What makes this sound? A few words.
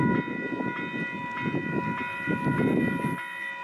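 train horn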